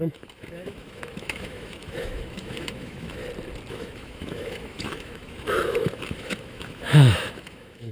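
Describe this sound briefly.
A hiker walking a dirt-and-rock trail: uneven footsteps and rustling of a backpack and gear close to the camera, with small scattered clicks.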